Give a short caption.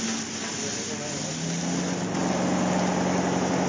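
Chopped onions, green chillies and tomatoes sizzling on a large flat griddle, with a metal spatula now and then scraping and tapping the hot surface.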